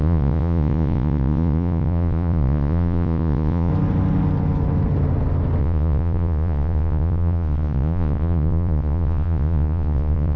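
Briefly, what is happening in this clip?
Wind buffeting the microphone in flight under a paraglider: a loud, steady, low rumble with no let-up.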